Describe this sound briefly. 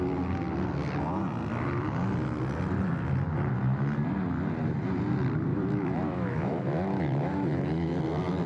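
Several motocross race bikes on a dirt track, their engines revving up and dropping back again and again as the riders accelerate out of corners and over jumps.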